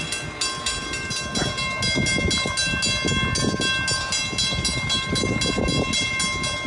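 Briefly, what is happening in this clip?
Amtrak passenger train of Amfleet coaches rushing past at speed, a loud rush of steel wheels on rail with clickety-clack.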